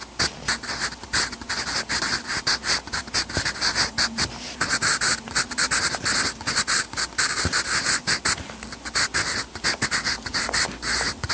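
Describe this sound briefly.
Wooden graphite pencil scratching on lined paper as Korean letters are handwritten: a faint, continuous run of quick short strokes.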